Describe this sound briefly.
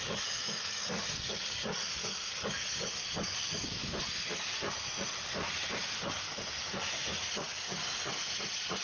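QR AC16 class steam locomotive working under steam: a loud, steady hiss with a rapid, even rhythm of exhaust beats.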